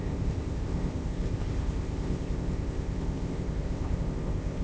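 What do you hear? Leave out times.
Car ferry's diesel engines running steadily as the ship comes alongside the quay to berth: a loud, deep, even drone with a steady hum.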